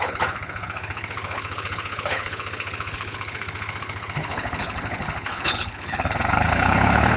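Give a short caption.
Swaraj tractor's diesel engine idling with a steady rapid chug, broken by a few sharp clanks.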